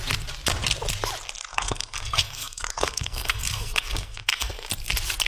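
Kitten chewing and tearing at a raw chicken drumstick, a dense, irregular run of small clicks and crackles.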